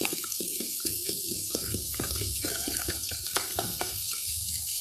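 Ginger beer poured from a plastic bottle into a slow cooker already full of liquid: an irregular run of glugs, small splashes and plops, a few each second.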